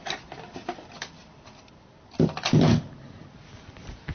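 Small clicks and taps of a die-cast metal toy pickup truck being handled and picked up by hand, with one louder short noise about two and a half seconds in.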